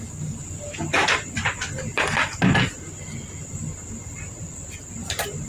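Stiff gathered net and taffeta rustling and crinkling as they are handled and pinned, a few short crinkles between about a half and two and a half seconds in and one more near the end. A faint steady high-pitched whine runs underneath.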